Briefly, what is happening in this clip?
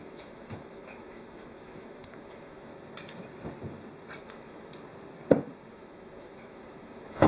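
Light clinks and knocks of a metal shaker tin and glass being flipped, caught and set down on a bar top.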